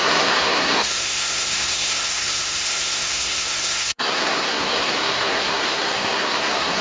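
Heavy rain pouring down, a steady loud hiss. It turns brighter and harsher from about a second in, then drops out for an instant just past the middle.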